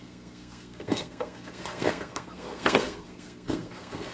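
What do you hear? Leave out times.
Handling noise from packing a nylon hiking backpack: fabric rustling, with irregular clicks and knocks from buckles, zipper pulls and strap hardware.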